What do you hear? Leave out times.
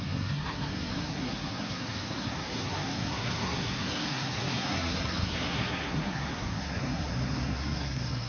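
City street traffic: a vehicle passes close by.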